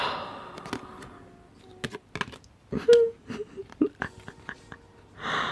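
A woman's breathy sighs and a few short, soft whimpering hums of admiration, with light clicks and taps of plastic-coated photo cards being shuffled in the hands.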